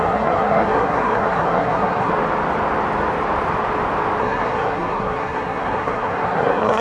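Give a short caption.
Mercedes-Benz C63 AMG's 6.2-litre V8 running hard at speed.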